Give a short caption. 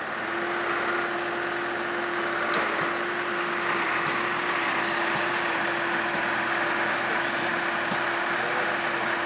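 Tractor engine running steadily to drive a tractor-mounted Tajfun forestry winch as it reels in its wire rope to skid logs uphill.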